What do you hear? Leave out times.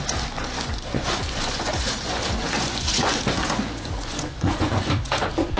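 Cardboard box and plastic wrapping handled as an air purifier is pulled out of its shipping box: rustling and scraping with scattered knocks.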